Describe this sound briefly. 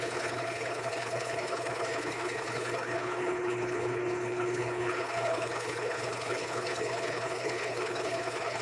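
Bench drill press motor running with a steady hum while a large 1 1/4-inch bit bores through a wooden block.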